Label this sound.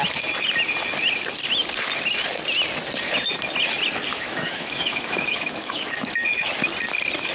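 goat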